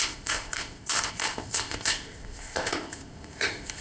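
Tarot deck being shuffled by hand: a run of quick, irregular card slaps and flicks, with two sharper clicks in the second half.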